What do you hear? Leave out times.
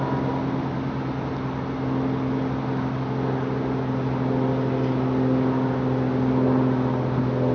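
Steady low engine drone with a strong hum and a steady tone above it.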